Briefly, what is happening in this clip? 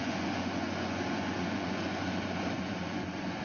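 Tracked rice combine harvester running steadily while cutting and threshing, its engine and machinery a continuous drone.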